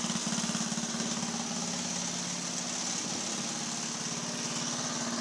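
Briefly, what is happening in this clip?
8 hp Briggs & Stratton single-cylinder engine running steadily.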